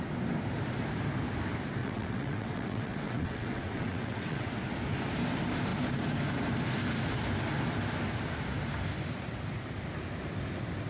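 Ocean surf surging through a narrow gap between sea stacks and washing up a pebble beach, swelling to a louder crash about five to seven seconds in as a wave breaks against the rock, then easing back.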